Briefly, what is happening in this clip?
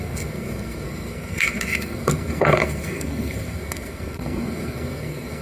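Screwdriver prying at the rusted end cap of an old fan motor: scattered metal clicks and scrapes.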